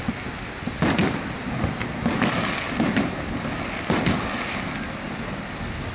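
Aerial firework shells bursting at a distance: a string of booms with echoing tails, the loudest about half a second in and again about three and a half seconds in, over a steady low rumble.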